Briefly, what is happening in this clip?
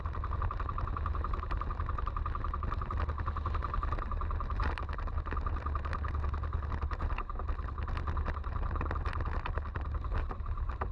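Small outrigger fishing boat's engine running steadily under way, with a fast, even pulse, over the rush of wind and choppy water against the hull.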